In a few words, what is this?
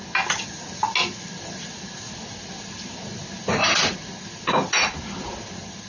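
wooden spoon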